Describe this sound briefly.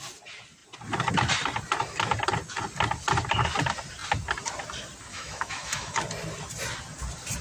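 Irregular small clicks, taps and rustles of hands handling a car's steering wheel and column controls.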